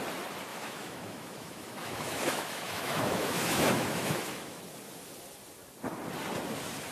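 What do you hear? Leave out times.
Ocean surf: waves washing in and drawing back.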